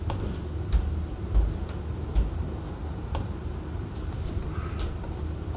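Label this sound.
keyboard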